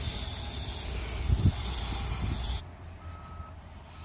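Outdoor background: a steady high-pitched buzz over a low rumble, which stops abruptly a little under three seconds in. In the quieter stretch after it, one faint steady beep about half a second long, like a vehicle's reversing alarm.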